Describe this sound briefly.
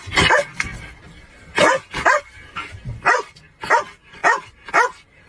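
Shepherd-type police dog barking: a few scattered barks.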